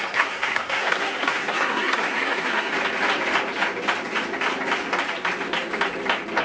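Audience applauding, dense at first, thinning out to more separate claps over the last couple of seconds.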